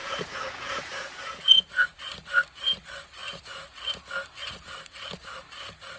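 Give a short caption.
Bow drill in use.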